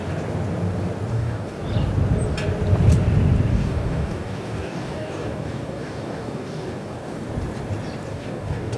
Rue de lEtoile, Uccle, Belgique - finally peace 6
22 March 2020, ~10:00